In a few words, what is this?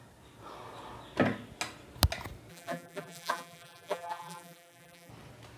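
spoon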